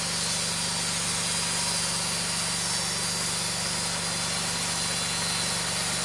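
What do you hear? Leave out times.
Homemade band sawmill running steadily: its gasoline engine drives the band blade through a mesquite log on an easy first pass, an even engine drone under the hiss of the blade cutting.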